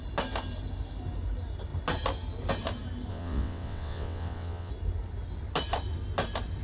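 LHB passenger coaches of a departing express train rolling past: a steady low rumble with the wheels clicking over the rail in quick pairs, twice about two seconds in and twice again near six seconds in.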